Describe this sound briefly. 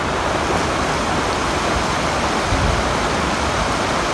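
Steady rush of flooding Missouri River water.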